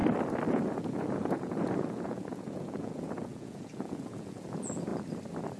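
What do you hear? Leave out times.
Wind buffeting the camera's microphone.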